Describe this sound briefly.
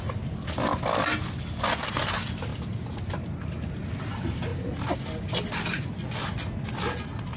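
Fresh cabbage being shredded against a boti, a fixed upright kitchen blade: bursts of quick, crisp crunching slices, several strokes at a time, with light jingling.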